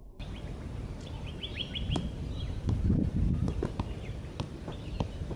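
A football being juggled: a string of sharp taps as the ball is struck by the feet, some seven or eight at uneven intervals. Birds chirp in the background, most clearly a little over half a second in, over a low rumble.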